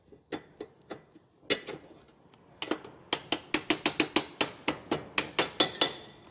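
Hammer tapping on metal: a few scattered knocks, then from about halfway a quick run of blows, about four or five a second, that stops shortly before the end.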